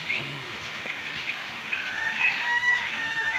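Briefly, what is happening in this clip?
Small birds chirping.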